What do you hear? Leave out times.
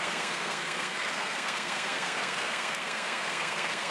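Mountain stream running fast over rocks under ice shelves and snow: a steady rush and splash of water.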